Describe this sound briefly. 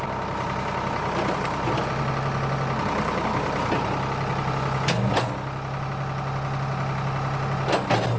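Ford 555 backhoe's engine running steadily as the bucket and hydraulic thumb grab and drag brush.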